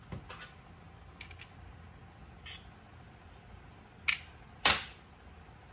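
Seal-protector inserts being pressed over the throttle-shaft seals of an R32 GTR individual throttle body, clicking into place: a few light clicks, then two sharp clicks about four and a half seconds in.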